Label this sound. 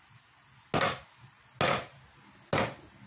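chopping knife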